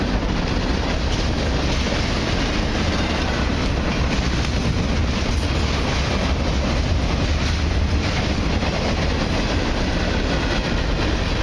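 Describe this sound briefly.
Freight locomotive's air horn sounding for a grade crossing in several blasts.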